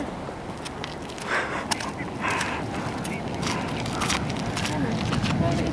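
Bicycle rolling over loose, coarse volcanic sand: the tyres crunch, and there are scattered clicks and rattles, with faint voices mixed in.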